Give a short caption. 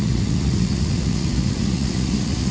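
Steady low rumble of an airliner's engines and cabin air heard from a passenger seat while the plane taxis before take-off, with a faint hiss above it.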